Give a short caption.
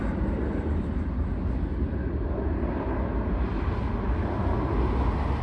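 Twin-engine jet airliner climbing away after takeoff.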